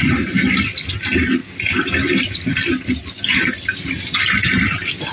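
Water from a kitchen tap running and splashing unevenly in the sink.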